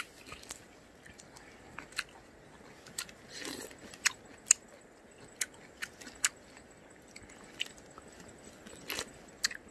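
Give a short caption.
A person biting and chewing peeled citrus fruit: faint wet chewing and many small mouth clicks.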